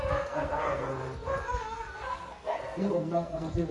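Voices throughout, and about three seconds in a group calls out the acclamation "sadhu" in a long, held unison.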